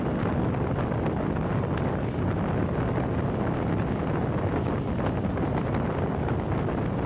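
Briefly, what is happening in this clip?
Wind buffeting the microphone at the open window of a moving passenger train, over the train's steady running rumble on the rails. It is loud and unbroken throughout.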